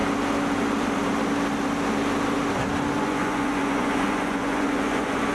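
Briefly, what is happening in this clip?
Concrete pumping machinery running steadily: a trailer concrete pump working beside a transit mixer truck, a steady engine drone with a strong low tone.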